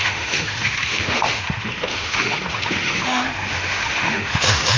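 Shallow muddy water sloshing and splashing as it is stirred up by someone working a fishing net, with a louder splash near the end.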